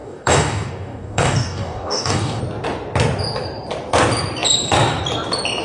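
A basketball being dribbled on a gym floor, about one echoing bounce a second, with short high squeaks of sneakers on the court.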